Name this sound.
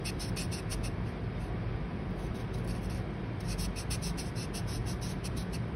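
marker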